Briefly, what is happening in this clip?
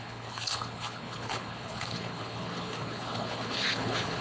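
German Shepherd chewing a raw chicken drumstick.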